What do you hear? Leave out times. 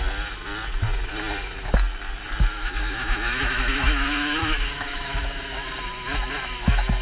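Two-stroke moped engine revving up and down as it is ridden hard, heard on board, with rattles and knocks over the bumps.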